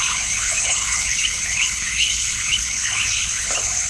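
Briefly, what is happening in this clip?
Evening garden ambience: a steady high-pitched insect trill with many scattered short chirps and calls, over water trickling down a wall fountain.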